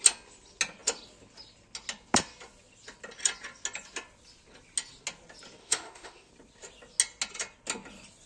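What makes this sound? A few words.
wrench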